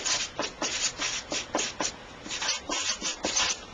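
Felt-tip marker writing on paper: faint, short scratching strokes, about three to four a second.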